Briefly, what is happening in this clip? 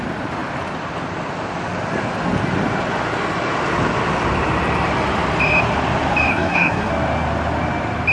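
Diesel engine of a truck crane running under load.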